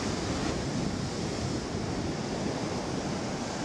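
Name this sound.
ocean surf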